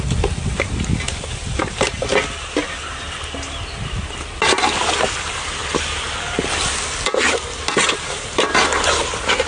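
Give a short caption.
Metal ladle stirring and scraping chicken pieces and masala in a large aluminium pot, with frequent scrapes and knocks over a frying sizzle.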